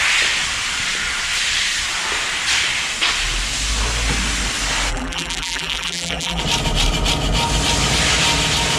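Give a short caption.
A hand tool scraping against a car's rear brake caliper carrier, making room for a new brake pad that is slightly thicker than the old one.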